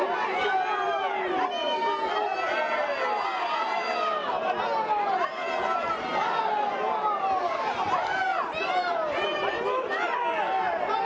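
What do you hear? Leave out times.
Many voices at once: a rugby crowd's chatter and shouts overlapping, with no single voice standing out.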